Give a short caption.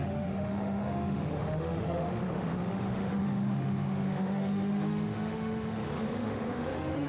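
Several race car engines passing at speed, their pitch rising and falling through gear changes and overlapping as one car follows another.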